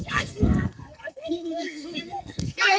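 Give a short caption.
Children's voices, shouting and chattering too unclearly for words.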